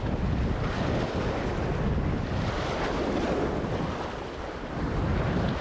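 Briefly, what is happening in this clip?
Sea waves washing and breaking in foam against shore rocks, with wind rumbling on the microphone.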